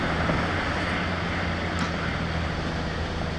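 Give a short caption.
Diesel engine of heavy earthmoving machinery running steadily, a constant low drone, with wind on the microphone.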